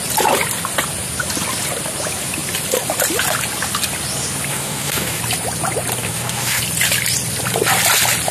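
Muddy ditch water sloshing and splashing around a person's hands and body as a catfish is caught by hand, with scattered sharp splashes and a denser run of them near the end.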